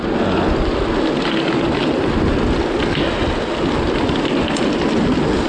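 Steady rushing of mountain bike tyres rolling on asphalt while riding in a group, mixed with wind on the camera microphone, with a few light clicks. The sound drops out for a moment at the very start.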